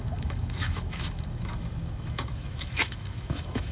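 Rubber lip strip being worked onto a car's bumper edge and its red adhesive liner peeled away: scattered short scrapes, crackles and clicks over a steady low rumble.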